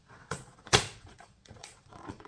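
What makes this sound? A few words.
cat tearing cardboard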